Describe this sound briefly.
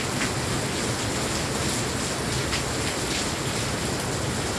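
Heavy rain falling steadily, drops striking a glass balcony railing: an even hiss scattered with many tiny drop ticks.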